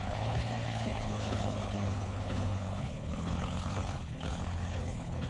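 Quad (ATV) engine revving hard under load in mud, its pitch rising and falling as the throttle works.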